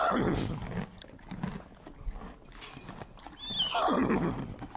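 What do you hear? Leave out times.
A sequence of animal calls.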